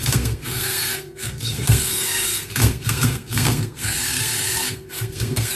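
LEGO Mindstorms EV3 robot's servo motors whirring in short stop-start bursts, their whine gliding up and down, with plastic clacking as the arm tips the Rubik's cube and the turntable turns it.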